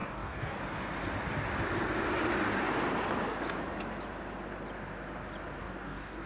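Steady rushing noise of a car on the move, tyres and engine, swelling for a second or so about one and a half seconds in before settling again.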